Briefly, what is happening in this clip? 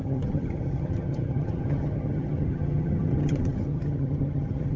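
Engine and road noise of a car driving slowly in town, heard from inside the car.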